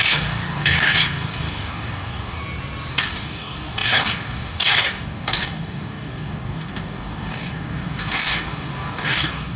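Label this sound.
shovel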